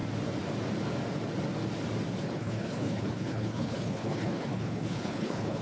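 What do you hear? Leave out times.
Speedboats running flat out on open water: a steady rush of water and wind, with a constant low engine drone underneath.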